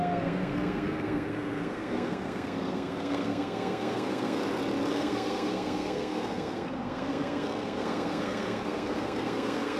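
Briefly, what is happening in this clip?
Stadium Super Trucks' V8 engines racing past, several trucks at once. The engine pitch keeps rising and falling as they accelerate and shift.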